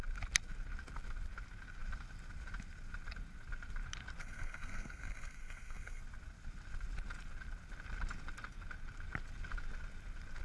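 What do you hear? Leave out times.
Mountain bike rolling fast downhill on a dirt trail: tyre rumble and steady wind buffeting on the microphone.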